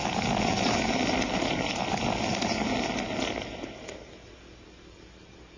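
Beer fizzing and pouring into a glass: a dense crackling hiss of bursting bubbles, which fades out about four seconds in to a low steady hiss.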